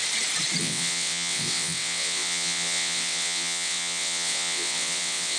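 Hail and heavy rain pelting down on paving, a dense steady hiss with scattered small knocks. It cuts off suddenly near the end.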